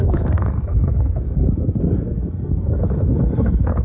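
Wind buffeting the microphone: a loud, low rumble.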